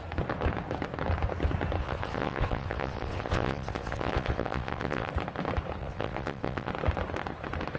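Aerial fireworks display: shells bursting one after another without pause, deep booms under a dense run of rapid pops and cracks from crackling stars.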